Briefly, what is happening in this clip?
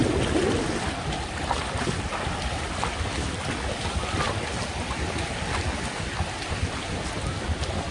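Small surf breaking and washing up a sandy beach in a steady wash, with wind rumbling on the microphone.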